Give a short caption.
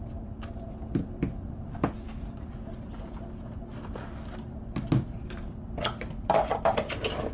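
Light taps, knocks and rustles of a small cardboard trading-card box being opened and its cards handled and set down on a table.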